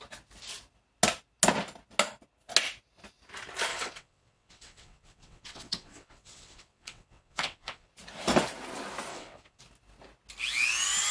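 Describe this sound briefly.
Handheld rotary tool with a cutoff wheel cutting a fiberglass shell.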